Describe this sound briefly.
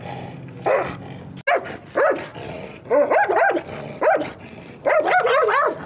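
A large guard dog barking.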